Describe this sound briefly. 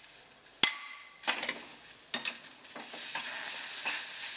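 A metal spoon scraping and clinking in a metal kadai as chopped tomato is stirred into frying onions and spices.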